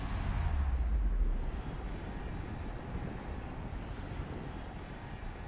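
Deep rumbling noise with a windy hiss over it. It is strongest in the first second and a half, then settles to a steady rumble.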